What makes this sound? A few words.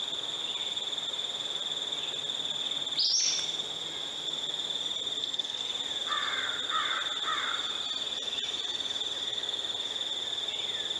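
insect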